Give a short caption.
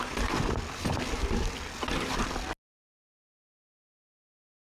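Mountain bike riding over rocky, rooty dirt singletrack: tyres crunching over the trail, with many clicks and knocks as the bike rattles over stones.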